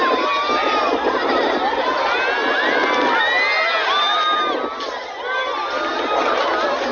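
A crowd of onlookers screaming and shouting in alarm, many voices overlapping in high, rising and falling cries, at a small child being carried into the air by a kite's tail.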